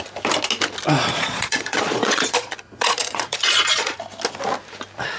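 Hands rummaging through a jumble of small hard objects, which clink and rattle in irregular bursts as a search for lost keys goes on.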